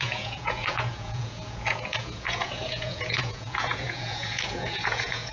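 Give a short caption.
Heat-transfer paper crackling and clicking under the hands as it is unrolled and smoothed onto a T-shirt: irregular small sharp ticks over a low steady hum.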